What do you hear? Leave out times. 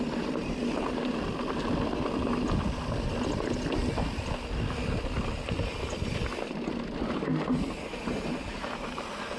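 Wind buffeting the microphone over the rumble and rattle of a Pivot Trail 429 mountain bike rolling over rocky dirt singletrack, with scattered clicks and knocks from stones under the tyres.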